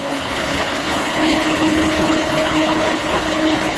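River water rushing steadily over rocky shallows, with a faint steady hum underneath that steps up slightly in pitch about one and a half seconds in.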